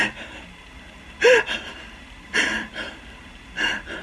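A person acting out frightened, stifled breathing: four short gasps about a second apart, made through hands held over the mouth, the second one the loudest. It is light, scared breathing, mimicking someone hiding from a killer.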